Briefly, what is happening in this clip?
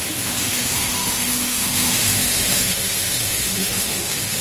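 Beef slices and button mushrooms sizzling on a round tabletop barbecue grill plate: a steady hiss.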